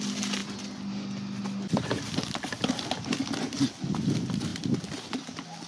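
Young goats butting heads and scuffling, with scattered sharp knocks of heads and hooves and shuffling in the dirt and straw from about two seconds in. A low steady hum sounds under the first two seconds and stops.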